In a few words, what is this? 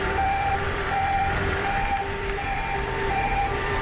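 ambulance siren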